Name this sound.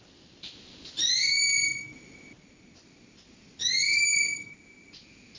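bird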